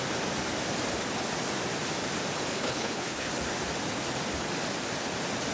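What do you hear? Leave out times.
Water pouring through a dam's spillway and churning into whitewater below, a steady, unbroken rush.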